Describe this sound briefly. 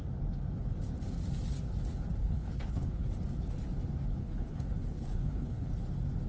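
Steady low rumble of airliner cabin noise heard from a passenger seat.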